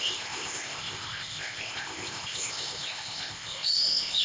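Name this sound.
bird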